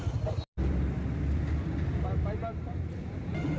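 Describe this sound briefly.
Road traffic and idling vehicle engines with several people talking in the background.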